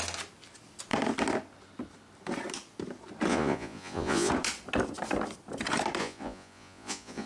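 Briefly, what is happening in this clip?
Irregular clicks, knocks and rattles of hard plastic as a Ryobi 18V wet/dry vac's nozzles, crevice tool and hose are snapped onto the HoseDock clips on its lid.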